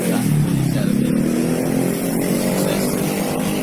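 Motorcycle engines running steadily in nearby street traffic.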